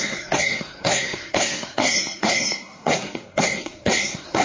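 Rapid handgun fire from Glock-pattern 9mm pistols, about two shots a second, roughly ten shots in all. Each shot is followed by a short metallic ring.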